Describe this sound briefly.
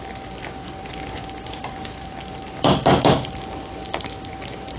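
Chicken in a paprika cream-of-chicken-soup sauce simmering in a skillet, with faint bubbling and crackling under a steady high hum.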